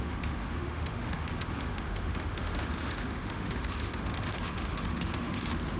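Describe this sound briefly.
OO gauge Bachmann Class 47 model diesel locomotive hauling coaches along model railway track: a steady low rumble and hiss of motor and wheels.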